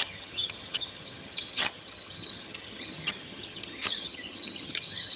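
A ferro rod struck with a small knife in about six quick, sharp scrapes, roughly one a second. The rod's fresh coating is being scraped off, and the strikes are starting to throw sparks.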